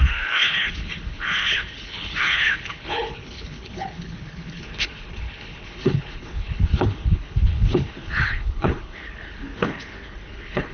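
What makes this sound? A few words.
knife chopping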